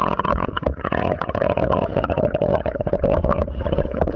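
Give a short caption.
Water and bubble noise heard through a camera held underwater, gurgling with irregular knocks and clicks.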